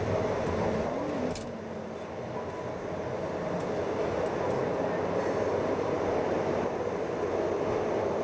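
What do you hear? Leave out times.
Pilatus Railway electric cogwheel railcars running on the rack track, a steady mechanical drone of the rack gearing and wheels.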